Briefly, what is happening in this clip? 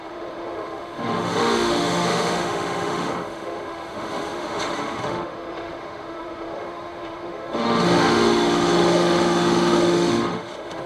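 Milling machine spindle running and drilling out a broken M16 steel stud. A steady machine whine and cutting noise swell louder several times as the drill bites into the metal, easing off in between.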